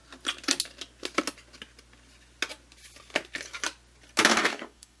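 A RAM module's clear plastic clamshell packaging crackling and clicking as it is prised open and the stick is taken out, ending in a louder rustle of plastic about four and a half seconds in.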